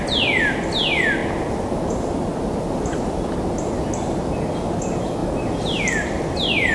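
A songbird singing runs of clear whistled notes, each sliding down in pitch, about two a second: one run at the very start and another from about five and a half seconds in, with a few short high chips between, over a steady low background rumble.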